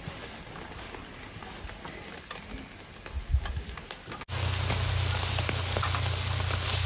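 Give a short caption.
Chicken kebab, tomato and pepper skewers sizzling over charcoal, with scattered crackles from the grill.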